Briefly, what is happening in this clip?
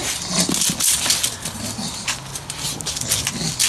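Two Staffordshire bull terriers play-fighting on paving slabs: irregular scuffling, with claws clicking and scrabbling on the stone.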